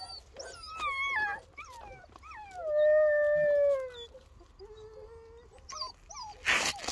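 Bernese mountain dog puppy whining and yelping: a few short high yips, a whine that falls in pitch, then a long, loud whine that slides down and holds before dropping away, and a lower, shorter whine after it. Near the end, a crinkling of packaging being pawed and tugged.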